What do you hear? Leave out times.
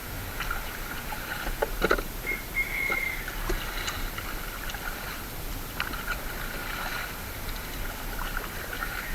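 Water sloshing and dripping around a small wooden-paddled outrigger canoe as it is paddled, with water lapping at the hull.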